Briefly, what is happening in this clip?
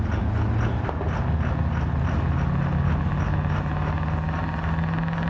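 Diesel pickup engines running loud, with a steady rhythmic clatter over a low drone.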